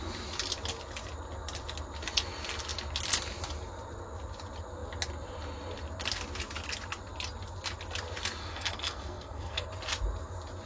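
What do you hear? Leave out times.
A leather edge beveler shaving the edges of leather sheath pieces: quiet, irregular scraping strokes with small clicks.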